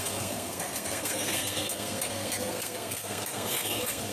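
Busy street-food stall ambience: a steady hum of traffic and machinery with many scattered small clicks and clinks.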